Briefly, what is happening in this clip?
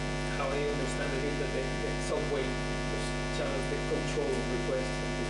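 Steady electrical mains hum from the sound system, with a faint off-microphone voice speaking on and off.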